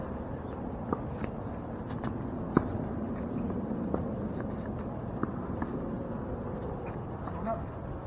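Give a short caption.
Tennis ball in a doubles rally on a hard court.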